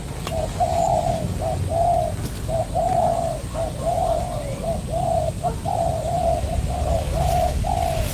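Spotted dove cooing: a long run of short, arched coo notes, about two a second, over a low rumble.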